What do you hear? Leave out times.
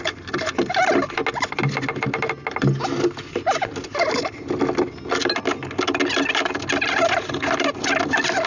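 Hands working on a boat head's plumbing: a dense run of clicks, knocks and short squeaks as PVC pipe, fittings and hoses are handled and worked loose.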